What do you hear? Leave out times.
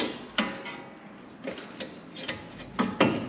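Metal tools and parts being handled in rear-axle work, giving scattered clanks and knocks, some ringing briefly.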